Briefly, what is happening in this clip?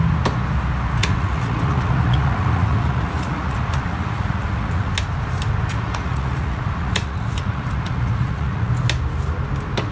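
Hand-lever grease gun pumping grease into the blade-spindle grease fitting of a Snapper Comet mower.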